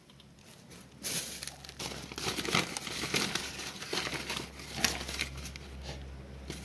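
Plastic bag wrapped around an oil catch cup crinkling as it is handled under a scooter's drain plug, starting about a second in and going on as a busy crackle with small clicks.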